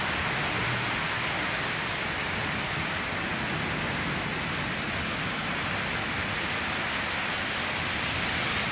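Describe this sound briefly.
Steady rain falling, an even hiss that holds without breaks.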